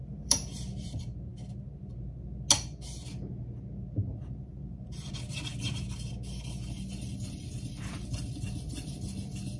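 Two sharp clicks, then from about halfway in a soft Arkansas whetstone rubbing back and forth on the flat back of a steel drawknife blade: a steady gritty scraping.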